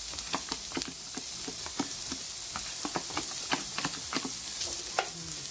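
Black spatula stirring and scraping sautéing garlic, onion, ginger, shrimp and flaked smoked fish in a nonstick frying pan: irregular clicks and taps over a steady sizzle of hot oil.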